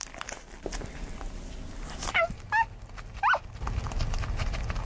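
Biting into and chewing a paper-wrapped sandwich: small clicks and crinkles from the bite and the paper wrapper, then three short high-pitched squeaky sounds that rise and fall, about two and a half to three and a half seconds in. A low rumble runs through the last second and a half.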